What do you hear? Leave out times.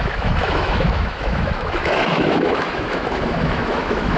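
Small sea waves washing and splashing against barnacle-covered shore rocks, with wind buffeting the microphone.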